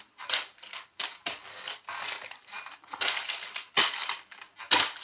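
Wrapping paper on a gift-wrapped present crinkling and rustling in irregular sharp bursts as the present is passed quickly from hand to hand.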